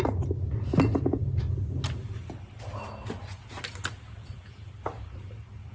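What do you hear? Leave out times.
Dishes and metal utensils clinking and knocking.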